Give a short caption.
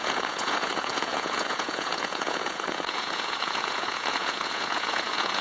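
Steady rain falling on a tarp stretched overhead, heard from beneath it as a dense, even patter of many small drops.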